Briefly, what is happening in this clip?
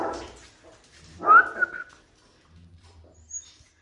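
Siberian husky puppy giving a few short cries.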